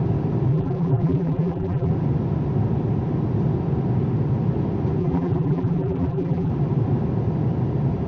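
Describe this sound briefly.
Steady cabin noise inside a Boeing 787-9 airliner in flight: an even, low rumble of rushing air and engines.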